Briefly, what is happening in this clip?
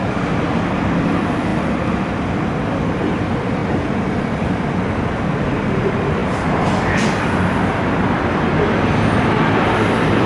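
Town-centre street ambience: a steady wash of distant traffic and city noise.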